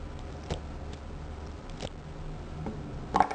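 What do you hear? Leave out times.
Scattered short clinks, knocks and scrapes of small glass jars and kitchen scissors handled on a tabletop, as coleus stems are snipped and set into jars of water.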